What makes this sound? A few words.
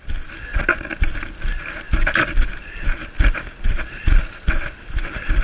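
footsteps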